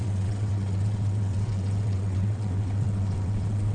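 Steady low hum with a faint, even hiss above it; no distinct event stands out.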